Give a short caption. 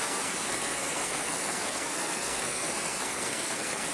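Heavy tropical rain pouring steadily onto standing floodwater and leafy trees: an even, unbroken hiss.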